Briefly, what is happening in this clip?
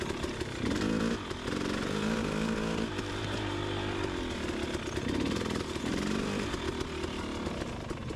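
KTM 300 XC two-stroke dirt bike engine being ridden off-road, revving up and down again and again, its pitch rising and falling with the throttle.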